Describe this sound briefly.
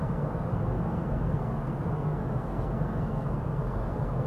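Steady road and engine noise inside a car's cabin, cruising on a highway: an even low rumble of tyres and engine with a faint hum.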